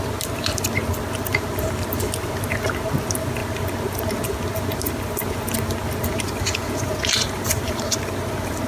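Ragdoll cats licking a purée treat from a squeeze tube: faint, irregular wet lapping and tongue clicks, with one louder click about seven seconds in.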